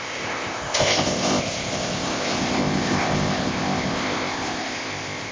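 Surf on a sandy beach: a wave breaks about a second in and its foam rushes up the sand, then the wash eases off toward the end.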